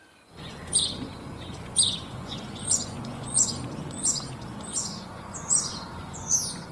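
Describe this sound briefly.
Small garden birds chirping.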